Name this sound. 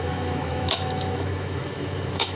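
staple gun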